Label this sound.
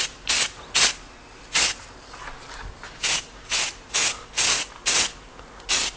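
spray paint can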